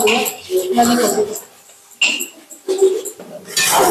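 Voices talking in short broken bursts with pauses between, the words not clear.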